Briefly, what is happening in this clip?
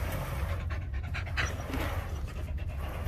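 A dog panting steadily.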